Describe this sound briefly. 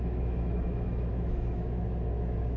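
New Holland 328 loader's diesel engine running steadily under work, heard from inside the cab.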